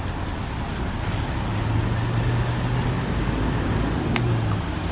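A low, steady engine hum over a noisy outdoor background, swelling in the middle and dropping away near the end. Short crisp rustles of willow leaves and twigs come and go as goats pull at the branches, with one sharp snap about four seconds in.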